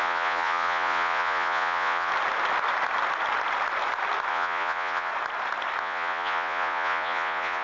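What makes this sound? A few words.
applause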